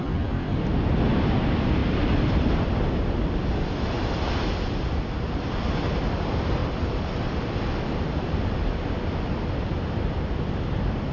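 Ocean surf breaking and washing, with wind rumbling on the microphone. The surf swells louder a second or two in, and there is a brief rise in hiss around four and a half seconds in.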